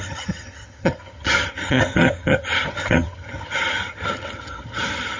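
A man's footsteps on a rocky mine floor, with his breathing and a few short murmurs in quick succession about two seconds in.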